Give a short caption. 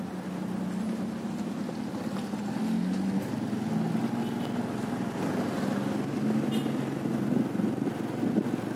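Motorcycle being ridden along a road: its engine runs steadily under wind rushing over the microphone.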